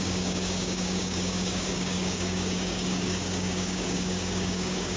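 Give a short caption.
HELIDA 15ST combined seed cleaner running while processing wheat: a steady low electric-motor hum under an even rushing noise of its fans, screens and grain streaming through the machine.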